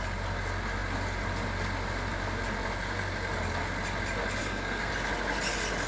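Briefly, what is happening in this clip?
Diesel engines of heavy earthmoving machines, dump trucks and a bulldozer, running steadily with a constant low hum.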